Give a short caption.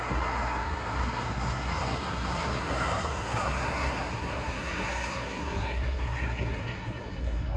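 City street noise.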